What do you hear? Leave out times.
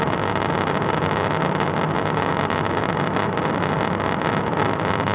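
Steady in-flight noise inside a KC-135 Stratotanker's boom operator pod: an even rush of airflow and engine noise with a faint steady hum underneath.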